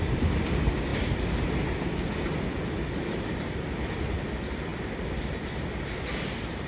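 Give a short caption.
R142-series subway train running on elevated track: wheels clattering over rail joints, with some wheel squeal. It starts with a steady high whine.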